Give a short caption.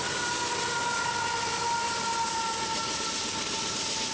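Freight train of coal hopper cars rolling past close by: a steady rumble and rail noise of steel wheels on track.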